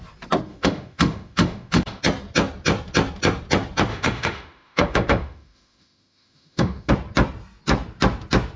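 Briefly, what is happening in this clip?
Hammer nailing wooden boards.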